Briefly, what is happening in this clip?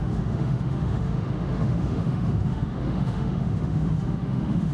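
MBTA commuter rail train running steadily, heard from inside a passenger coach: an even low-pitched noise of the train in motion.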